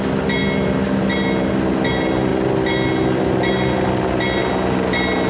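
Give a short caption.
Amtrak GE P42DC Genesis locomotive's diesel engine revving up as the train starts away.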